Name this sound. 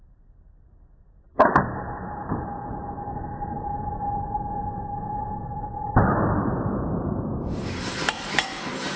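blacksmith tools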